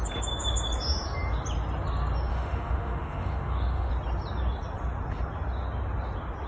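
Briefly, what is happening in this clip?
Wild birds chirping.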